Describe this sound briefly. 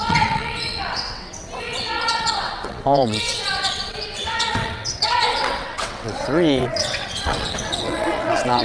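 A basketball being dribbled on a hardwood gym floor, with sneakers squeaking as players cut, echoing in a large gym alongside voices.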